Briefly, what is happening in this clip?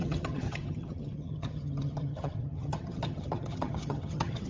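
Small screws being tightened by hand with a screwdriver into the mini air blower's back cover: an irregular run of light clicks and ticks as the screwdriver turns and is reseated.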